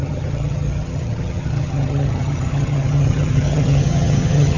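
A low engine rumble from a motor vehicle, growing somewhat louder toward the end.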